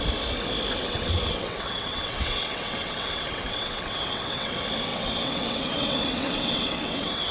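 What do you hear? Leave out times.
Night-time chorus of calling animals.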